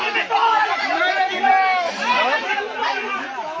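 Several people talking at once, their voices overlapping in continuous chatter.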